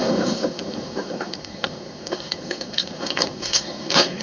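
A small knife being worked at a cellophane-wrapped packet to open it: scattered light clicks and taps of plastic and blade, with two sharper clicks near the end.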